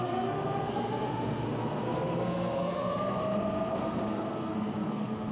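Sydney Trains double-deck electric train pulling out of an underground station: a steady rumble of wheels on rails, with a motor whine that rises in pitch as the train speeds up. The sound echoes off the arched tunnel-station walls.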